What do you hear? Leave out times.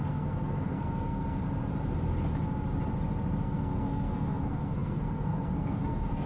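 Diesel engine of a 2000 MAN A23 NG313 articulated city bus idling while parked, running steadily.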